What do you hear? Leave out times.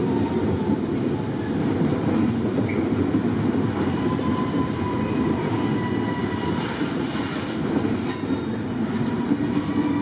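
Freight train of pocket wagons carrying semi-trailers rolling steadily past: a continuous rumble of wheels on rail, with brief faint wheel squeals a few times and occasional clacks over rail joints.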